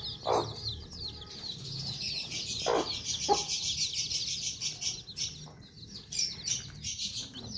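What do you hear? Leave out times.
Chicks peeping in a steady run of short, high-pitched chirps, while the mother hen gives a few low clucks now and then.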